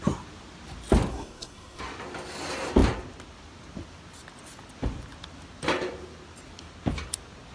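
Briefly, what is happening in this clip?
Irregular knocks, clicks and plastic crinkling as a vacuum-sealed plastic meat package and small objects are handled and set down on a table.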